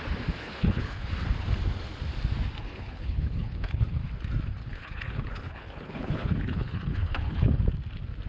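Wind rushing over an action camera's microphone while riding a bicycle, with scattered knocks and rattles throughout.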